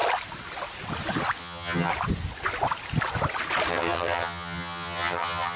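Outdoor wind buffeting the microphone, with water lapping and a few irregular soft knocks.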